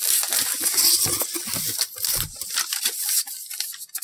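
Sheets of paper rustling and crinkling as a letter is unfolded and handled, a dense run of crackles that dies away in the last second.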